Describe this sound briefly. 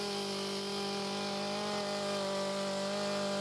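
Chainsaw cutting wood at high revs.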